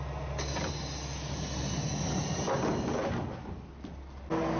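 KiHa 47 diesel railcar idling at the platform, its engine giving a steady low hum, with a stretch of hissing about half a second in. Near the end the sound jumps suddenly louder with a steady hum.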